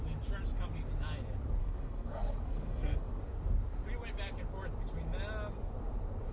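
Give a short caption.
Steady low rumble of a Jeep's engine and tyres heard inside the cabin while driving at road speed.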